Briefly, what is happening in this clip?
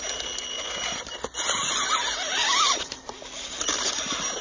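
Electric motors and gearboxes of an RC Clodbuster monster truck whining as it drives through mud, the sound rising and falling with the throttle.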